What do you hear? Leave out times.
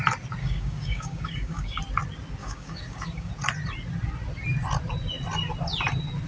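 Scissors cutting through folded dress fabric along a chalk line, with faint scattered snips. Birds chirp in the background.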